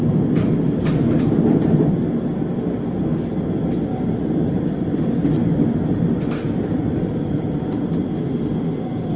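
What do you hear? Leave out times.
Leoliner low-floor tram running on street track, heard from inside at the rear: a steady rumble of wheels and running gear with scattered sharp clicks.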